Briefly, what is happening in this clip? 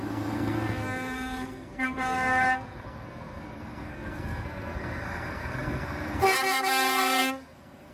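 Scania trucks driving past with their diesel engines running.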